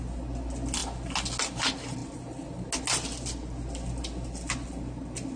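A Blu-ray case and its plastic packaging being handled, giving scattered light clicks and rustles over a low steady hum.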